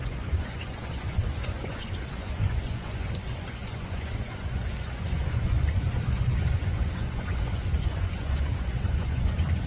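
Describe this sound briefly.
Steady rain falling on a rooftop.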